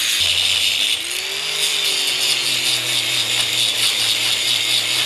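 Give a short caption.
Angle grinder cutting through steel anchor bolts sticking up from a concrete floor: a loud, high-pitched metal-cutting grind. The motor's pitch drops and climbs again several times as the disc bites into the steel, is lifted off and is set back to the next bolt.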